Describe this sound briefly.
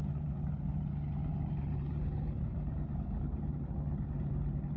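Performance powerboat's engines idling with a steady low rumble as the boat moves slowly at dead-slow speed.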